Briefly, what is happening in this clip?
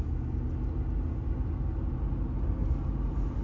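Steady road and engine rumble of a car driving along a highway, heard from inside the cabin.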